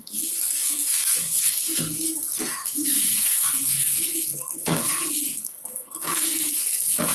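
Disposable plastic gloves rustling and crinkling as hands press and pat a fish fillet into a dry crumb coating of ground seeds, in hissy stretches, with one sharp tap about four and a half seconds in.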